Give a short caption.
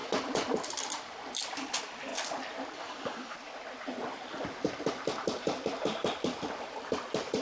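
Machete blade tapping and cutting into thin green bamboo sticks, in quick runs of sharp clicks with short pauses between, over the steady rush of a stream.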